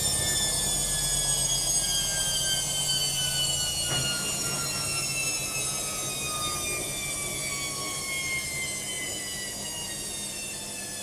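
Logik front-loading washing machine winding down from its spin: the motor's whine falls steadily in pitch and fades as the drum slows.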